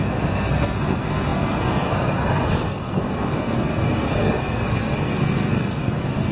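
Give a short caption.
Steady road traffic of motorbikes and cars passing on a bridge, mixed with wind on the microphone.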